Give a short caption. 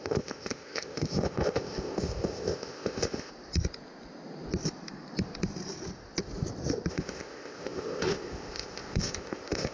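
Irregular sharp clicks and knocks of handling noise: a landing net's metal handle and a spinning rod and reel being moved about right at the microphone. A river's steady flow runs beneath.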